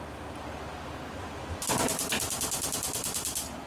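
Gas hob's electric igniter clicking rapidly, about a dozen clicks a second for nearly two seconds as the burner is turned on and lights. A low knock of the control knob comes just before the clicks start.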